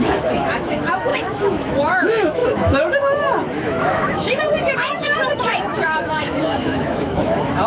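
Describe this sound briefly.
Indistinct chatter of several people talking at once close to the microphone, their words not clear.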